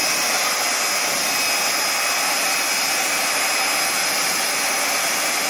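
Vacuum cleaner run as a blower, its motor running steadily and loud air rushing out of the hose nozzle, with a faint high whine on top.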